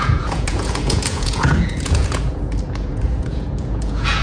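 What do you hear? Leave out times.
Thin plastic packaging rustling and crinkling as clay-modelling tools are unwrapped and handled.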